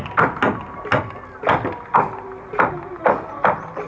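Hand hammering on the wooden hull of a boat being built: about nine sharp blows, roughly two a second at an uneven pace, each with a short ringing tail.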